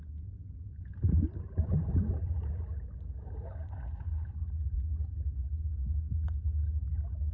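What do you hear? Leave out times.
Muffled underwater sound through a camera's waterproof housing: a steady low rumble.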